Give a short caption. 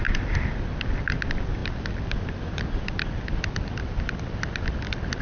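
Light rain.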